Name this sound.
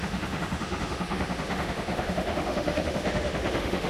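steam locomotive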